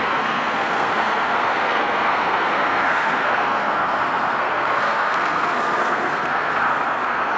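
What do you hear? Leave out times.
Steady traffic noise from a busy multi-lane highway: the tyres and engines of cars and diesel tractor-trailers passing below blend into one even noise, with no single vehicle standing out.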